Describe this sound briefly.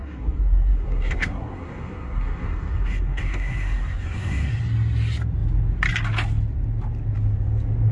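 Squeegee scraping and rubbing over the transfer paper of a vinyl decal on a truck door, with a few sharp scrapes, under a loud low rumble that comes and goes.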